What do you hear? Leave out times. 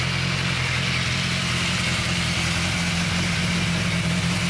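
BMW S1000XR's inline-four engine idling steadily.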